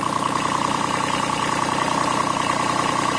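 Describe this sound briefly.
Kubota B7001 compact tractor's diesel engine running steadily as it pulls the hoist cable.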